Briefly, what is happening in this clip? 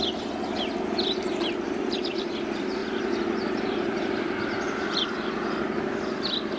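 Distant steady drone of a departing ex-DB class 221 (V200.1) diesel-hydraulic locomotive working on its one serviceable engine.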